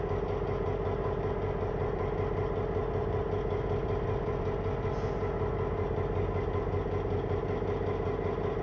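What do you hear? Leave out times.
Diesel switcher locomotive engine running steadily under a constant whine, heard from aboard the locomotive.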